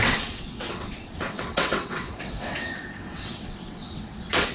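Hand-handling noises on a mountain e-bike's cable housing and frame: a few sharp clicks and knocks, the loudest about a quarter second in, with faint rustling between.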